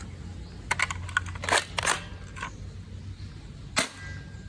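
Clicks and clacks of a plastic toy pump-action shotgun being handled and worked. A cluster of clicks comes about a half to two and a half seconds in, then a single sharp snap about three and a half seconds in.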